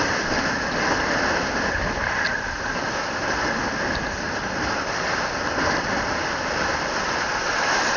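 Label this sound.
wind noise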